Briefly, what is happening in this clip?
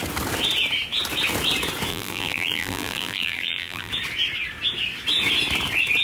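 A crowd of caged red-whiskered bulbuls chirping constantly, many short overlapping calls, with wings flapping as the birds flutter about the wire-mesh aviary while being caught.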